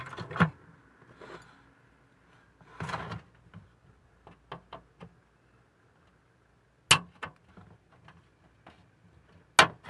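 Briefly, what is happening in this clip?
Plastic scale-model ship hull parts and sprue being handled, rubbing and clattering.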